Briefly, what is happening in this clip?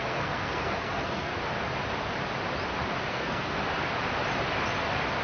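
Steady rushing of a distant waterfall, Senpiro Falls.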